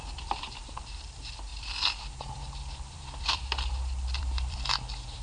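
Fabric-backed insulating tape being pulled off its roll and handled around a wiring harness: crackling and rustling with scattered small clicks, over a steady low hum.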